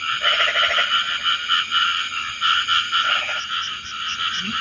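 A chorus of frogs calling, a steady pulsing din of many overlapping calls. A lower, fast rattling call cuts in twice, about half a second in and again after three seconds.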